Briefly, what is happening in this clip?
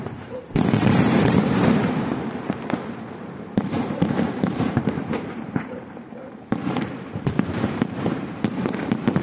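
Aerial fireworks display: shells bursting in rapid succession with crackling.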